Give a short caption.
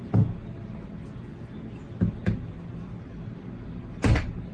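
Hammer tapping a new piston down through a ring compressor into a VW air-cooled cylinder barrel. A few separate knocks come first.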